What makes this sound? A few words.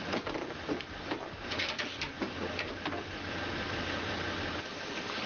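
hand tools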